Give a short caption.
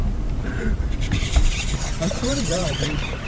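A man's wordless excited vocalising: a few warbling hoots.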